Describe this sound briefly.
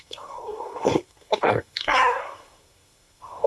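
Close-up slurping and sipping of cold jjambbong broth and noodles from a wooden ladle: several wet slurps.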